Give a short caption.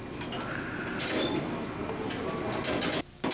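Steel school lockers being opened.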